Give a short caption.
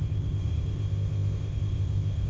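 Toyota Starlet's turbocharged 4E-FTE four-cylinder engine idling steadily.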